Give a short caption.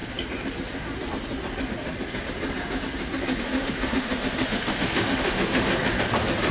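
Narrow-gauge steam train approaching and running past at close range.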